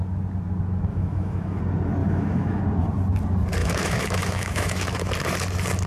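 Plastic bag crinkling and rustling for about two seconds, starting about three and a half seconds in, as a bud of cannabis is fished out of it, with fainter rustling before; a steady low hum underneath.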